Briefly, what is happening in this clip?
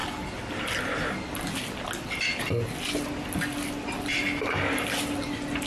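Eating noises: fingers squishing and mixing rice with fish curry on steel plates, with wet chewing and lip smacks in short scattered clicks.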